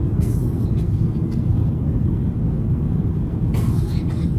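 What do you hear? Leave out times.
Cabin noise inside a Boeing 737-800 taking off.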